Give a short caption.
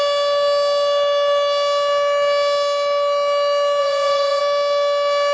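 HOR Siro-Drone outdoor warning siren sounding a steady tone.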